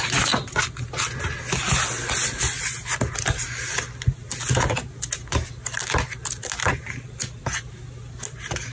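Paper rustling and crinkling as sticker-book pages are lifted and flipped, with many small scattered clicks and taps.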